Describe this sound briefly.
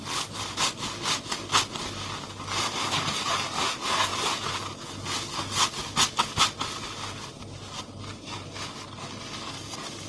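Gloved hands slowly ripping crispy sponges apart: crackling, crunchy tearing in irregular bursts.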